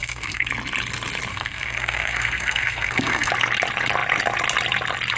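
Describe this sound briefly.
Water poured from a cup into a plastic MRE hot beverage bag.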